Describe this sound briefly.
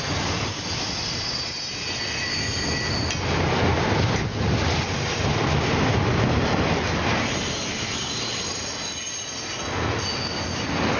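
Florida East Coast Railway double-stack container train rolling past close by: steel wheels running on the rails with rattling cars, and high wheel squeal that comes and goes.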